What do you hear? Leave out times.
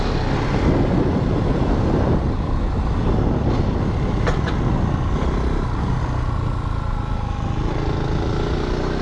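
Yamaha WR250X single-cylinder engine running while the motorcycle is ridden, its pitch rising and falling with the throttle.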